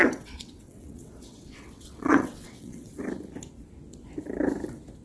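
Young puppies giving short whimpers and grunts, four separate little calls spread over a few seconds.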